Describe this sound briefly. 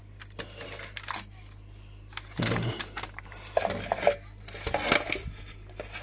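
Clicks and clattering of plastic parts as the opened plastic housing of a CD cassette player is handled.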